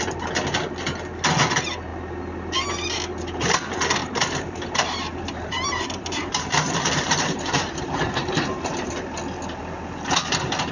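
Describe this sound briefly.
Komatsu mini excavator at work. Its diesel engine runs steadily under hydraulic load, with frequent clanks and scraping from the bucket working loose soil.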